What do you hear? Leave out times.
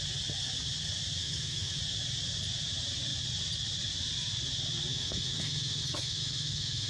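Steady, high-pitched chorus of insects.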